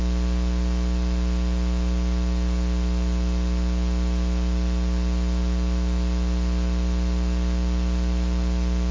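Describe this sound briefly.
Steady electrical mains hum with a layer of hiss, unchanging, with no other sound over it.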